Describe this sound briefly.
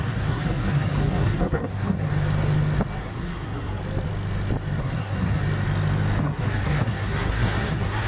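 Bus engine running with a steady low hum, with road and wind noise, heard from inside the moving bus.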